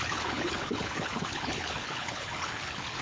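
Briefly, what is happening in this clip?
Shallow stream running over rocks, a steady trickling rush of water. Scattered sharp clicks and snaps stand out above it as a dog gnaws and tugs at a rotten, waterlogged log.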